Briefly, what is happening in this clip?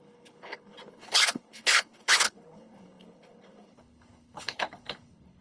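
Hardwood strips being laid together and steel bar clamps being slid and set during a glue-up: many sharp wooden and metal knocks.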